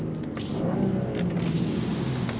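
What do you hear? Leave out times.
Stock-exhaust BMW M2 G87's twin-turbo straight-six running while driven.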